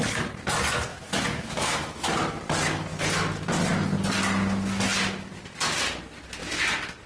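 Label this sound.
footsteps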